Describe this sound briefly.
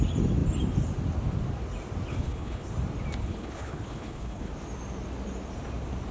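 Outdoor ambience.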